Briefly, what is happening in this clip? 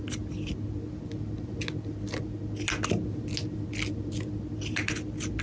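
A plastic lip gloss tube and its cap handled: a run of short clicks and taps.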